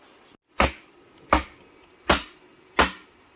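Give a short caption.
Repeated sharp chops of a blade striking wood.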